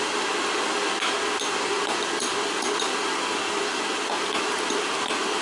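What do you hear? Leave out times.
Metal fork clinking against a bowl while stirring raw chicken pieces in beaten egg.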